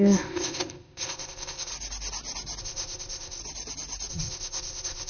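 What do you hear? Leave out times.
Hand nail file rubbing over a long artificial nail.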